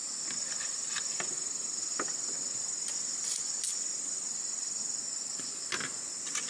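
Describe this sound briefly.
Steady, high-pitched chorus of insects, with scattered clicks and taps of chopsticks and tongs against metal pans and plates.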